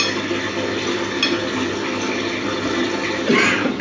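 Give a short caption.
Fingers rolling and pressing a turkey strip into dry breading on a ceramic plate: a few light clicks and soft scraping over a steady background hiss.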